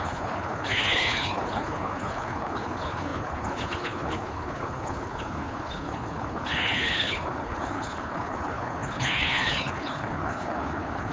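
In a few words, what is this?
squirrel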